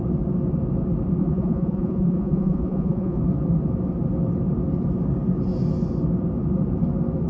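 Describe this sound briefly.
Steady cabin rumble inside an Airbus A321, heard from a seat over the wing as it taxis, with the jet engines running at low thrust and a low hum running through it.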